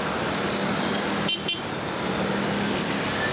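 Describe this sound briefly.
Boeing 737-800 jet engines at takeoff power: a steady, loud roar with a low hum underneath.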